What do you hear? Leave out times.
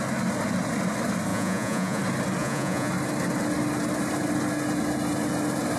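CLAAS Lexion 570+ combine harvester running while cutting wheat: a steady machine noise of engine and threshing gear with several held tones.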